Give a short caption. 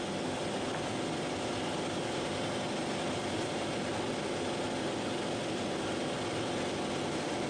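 Pneumatic cut-off wheel whining as it grinds through metal, its pitch wavering under load.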